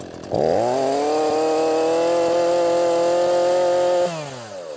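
ECHO two-stroke chainsaw idling briefly, then opened to full throttle about half a second in. It runs at a steady high rev for nearly four seconds and drops back toward idle near the end. The saw is being run up while it clears out a flood.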